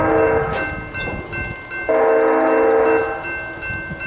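Union Pacific diesel locomotive's air horn blowing for a grade crossing, a chord of several notes held together. One blast ends about half a second in; after a gap another begins about two seconds in and lasts nearly two seconds. A low rumble from the approaching train runs underneath.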